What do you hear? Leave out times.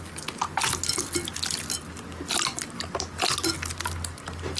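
Hands squishing and pressing slime in a bowl: a rapid, uneven run of wet clicks and pops.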